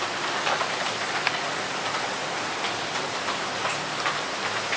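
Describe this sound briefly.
Steady rain falling, with many scattered, louder single drops landing close by.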